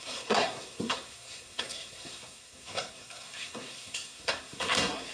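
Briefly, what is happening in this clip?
Refrigerator door pulled open and things inside handled with light knocks and clinks.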